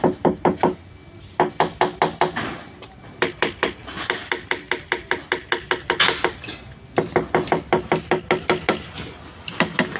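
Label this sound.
hammer tapping tile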